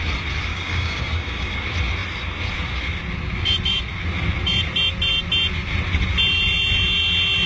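Steady wind and road rush with engine rumble from a moving motorcycle, then a high-pitched horn: one short honk about three and a half seconds in, four quick honks a second later, then a long honk held for about three seconds, the loudest sound in the clip.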